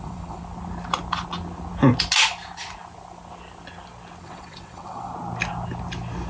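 Someone handling and sipping from an aluminium drink can, mostly quiet: a few small clicks, a short "hmm" about one and a half seconds in, then one sharp click. Faint sipping sounds follow in the last few seconds.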